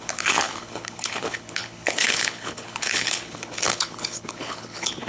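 Crunching and chewing of a fresh lettuce-leaf wrap filled with beef, in irregular crisp bursts with small mouth clicks.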